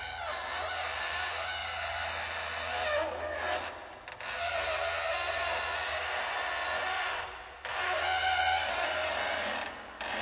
Lxfactory-arthobler, Lisbon, moving piano
Lisbon, Portugal, 6 October 2010, 23:55